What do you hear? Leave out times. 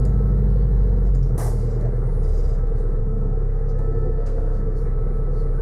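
Inside a New Routemaster diesel-electric hybrid bus on the move: a steady low engine drone and ride rumble.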